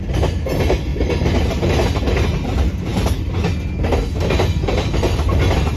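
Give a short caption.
Freight train of tank cars and covered hoppers rolling past at steady speed: a constant low rumble with repeated clusters of clicking and clacking as the wheels cross the track.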